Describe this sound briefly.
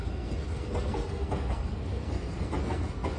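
JR West 207 series electric train departing and accelerating past, its low running rumble building up with a faint rising motor whine and wheels clattering over rail joints and points.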